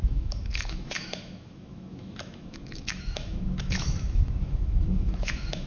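Sound-art mix of irregular sharp clicks and crackles over a low rumble that swells, fades about one and a half seconds in and swells again, with a steady low hum beneath.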